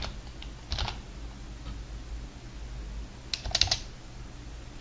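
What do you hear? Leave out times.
A few faint computer keyboard keystrokes, irregularly spaced.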